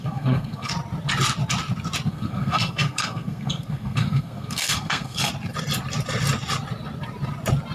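A person eating with his mouth close to the microphone: chewing with short, sharp crunches and clicks scattered throughout, the loudest about halfway through, over a low steady hum.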